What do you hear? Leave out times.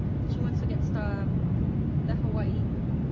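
Steady cabin noise of an airliner in flight: a constant low roar of the engines and rushing air, unchanging throughout.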